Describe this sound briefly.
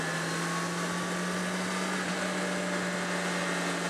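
Suzuki GSX650F's inline-four engine running under way, heard on board with steady wind rush.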